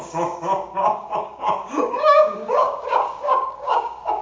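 Two people laughing in quick repeated bursts, about four a second.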